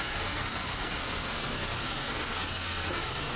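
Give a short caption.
Steady city street traffic, with buses and cars passing on the road.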